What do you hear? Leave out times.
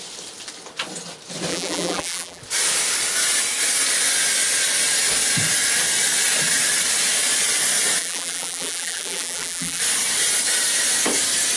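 Aerosol can of spray adhesive hissing in long steady spells.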